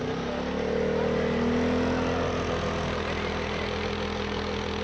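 Arctic Cat 550 ATV engine held at high revs as its wheels spin in deep snow, throwing snow up while fighting for traction. The revs climb over the first second or two, then hold steady.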